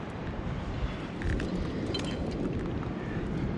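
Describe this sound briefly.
Metal climbing gear (carabiners and quickdraws) clinking now and then as the climber moves up the rock, with a handful of sharp clinks over a steady low rush of movement and air on the microphone.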